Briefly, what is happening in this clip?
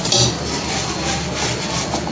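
Hands squeezing and crumbling packed baking soda in a bowl of loose powder: a faint soft crunching.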